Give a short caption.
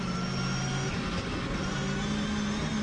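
Onboard sound of a rallycross car driven at speed on a circuit. Its drive note and a high whine rise and fall together with speed.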